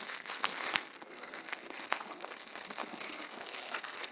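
Bubble wrap and crinkle-cut paper shred crinkling and rustling as a wrapped bottle is dug out of a box of packing and unwrapped by hand, a steady run of small crackles and clicks.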